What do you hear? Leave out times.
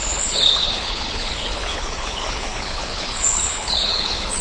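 Small birds chirping in scattered runs of short, high, downward-sweeping calls, over a steady low rumble.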